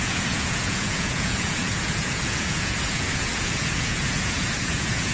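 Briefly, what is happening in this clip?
Mountain stream torrent rushing over boulders.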